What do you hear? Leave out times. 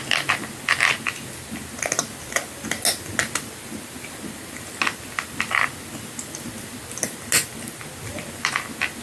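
Cat chewing dry kibble from a plastic bowl: a run of faint, irregular crunches and clicks.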